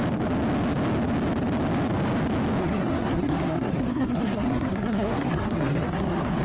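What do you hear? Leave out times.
Motorcycle engine running steadily at parade pace, picked up by a camera mounted on the bike, with other motorcycles in the column around it and wind rushing over the microphone. The sound is very loud and unbroken.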